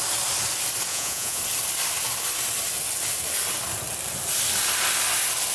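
Thick bone-in ribeye sizzling steadily as it sears over high heat in a cast iron skillet, the crust browning. The sizzle gets a little louder about two-thirds of the way through, as the steak is lifted and moved in the pan.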